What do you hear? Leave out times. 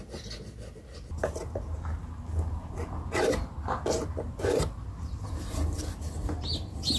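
Wooden boards being shifted and rubbed against each other.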